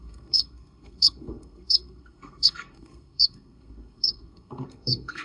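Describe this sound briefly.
Newly hatched bird chick peeping.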